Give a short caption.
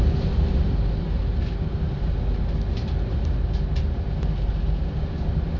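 Inside a TER regional train pulling out of the station: a steady low rumble of the carriage running over the track with a constant hum and a few light clicks.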